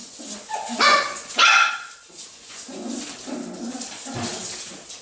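Six-week-old Pumi puppies barking and growling while they tug a plush toy: two sharp, high-pitched barks about a second and one and a half seconds in, then quieter low growls, over the scuffle of paws and paper.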